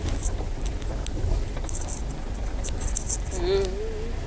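Low rumble of a car's engine and tyres heard from inside the cabin on a rough, bumpy track, with loose things rattling and jangling in short clicks. A short wavering tone comes about three and a half seconds in.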